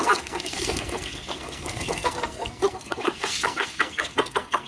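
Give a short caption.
A brood of ducklings pecking and dabbling at crumbled feed on a paper sheet.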